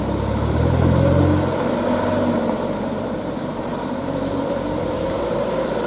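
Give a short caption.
Diesel engines of heavily loaded Mitsubishi Canter trucks working up a rough dirt road.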